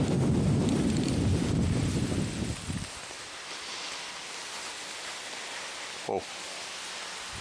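Wind buffeting the microphone: a loud, uneven low rumble for about three seconds that stops abruptly, leaving a quiet outdoor background with one brief short sound a little after six seconds.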